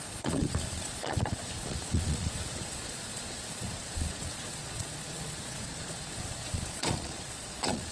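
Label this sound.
hammer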